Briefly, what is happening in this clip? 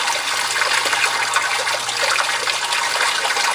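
Hot-spring water overflowing the edge of a wooden bath tub, a steady rush and trickle.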